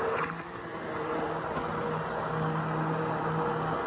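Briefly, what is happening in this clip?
Immersion blender motor running steadily in a jar, emulsifying egg, lemon juice and olive oil into mayonnaise.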